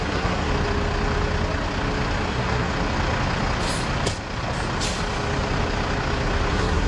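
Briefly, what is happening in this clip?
Heavy diesel engines running steadily, with a faint steady whine.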